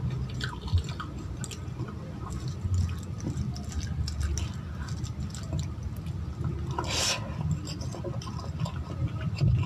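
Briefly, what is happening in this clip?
Close-miked chewing and wet smacking as rice and dal are eaten by hand, with many short sharp clicks and the squish of food mixed on a steel plate.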